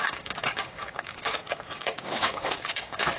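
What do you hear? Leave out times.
Tissue-foil paper crinkling and crackling under the fingers as it is folded and pressed into shape. The crackles come irregularly, with brief quieter pauses.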